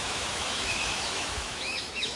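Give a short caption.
Several birds calling and chirping over a steady background hiss.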